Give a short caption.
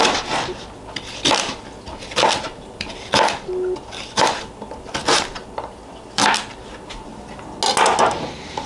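Chef's knife chopping rhubarb stalks into small pieces on a cutting board.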